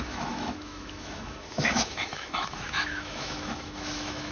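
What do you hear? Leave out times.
A pug in labour panting while a puppy is delivered.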